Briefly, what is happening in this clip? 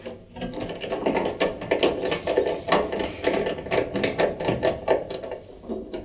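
Hand screwdriver driving screws back into a tumble dryer's sheet-metal side panel.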